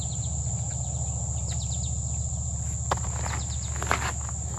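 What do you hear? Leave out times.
Steady high insect chirring over a low even rumble.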